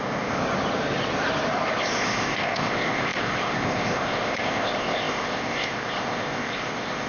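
Steady outdoor background noise, with three short sharp clicks or chirps a little under a second apart near the middle, and a few faint high chirps.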